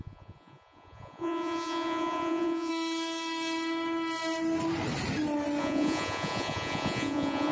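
WAP-4 electric locomotive's horn: one long blast of about three and a half seconds, then two shorter, slightly lower blasts as the train passes at speed. Under the later blasts, the train runs by close, its wheels rumbling and clattering over the rails.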